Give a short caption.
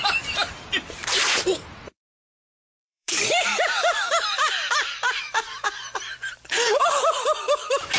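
A person's voice making fast, repeated high-pitched sounds like laughter, without words.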